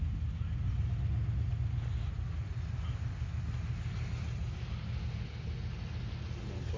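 1988 Chevrolet Caprice's engine running close by with a steady low rumble that eases slightly over the last few seconds as the car moves off. A voice speaks briefly near the end.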